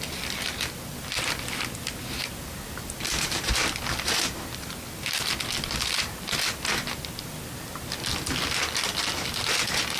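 Gloved hands handling small paint cups on a plastic-covered work table: scattered short crinkles, rustles and clicks, in small clusters.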